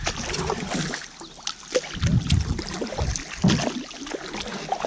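Canoe paddles stroking through calm lake water: irregular dips and splashes with dripping, and a few sharp knocks.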